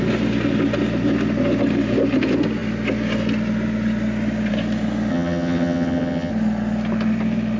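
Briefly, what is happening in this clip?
Hyundai mini excavator's diesel engine running steadily while its bucket digs through gravel and rocky soil.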